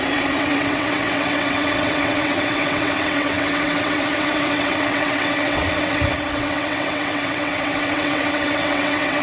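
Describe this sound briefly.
Electric stand-and-hand mixer running, its twin beaters whisking cake batter in the bowl.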